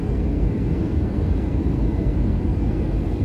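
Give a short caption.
Steady cabin noise of an Airbus A320ceo on approach, heard inside the cabin beside the engine: a deep, even rumble of engine and rushing air.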